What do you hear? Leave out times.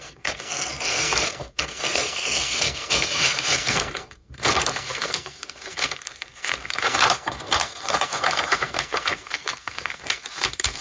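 Wrapping paper being handled, folded and creased by hand, an irregular rustling and crinkling broken by sharp little taps and clicks and a few short pauses.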